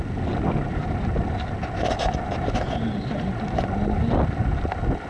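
Steady outdoor background rumble, with one sharp click a little after one and a half seconds in and faint distant voices.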